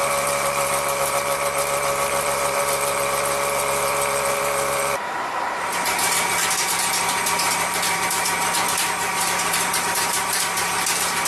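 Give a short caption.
Face-milling cutter on a CNC mill cutting a steel block.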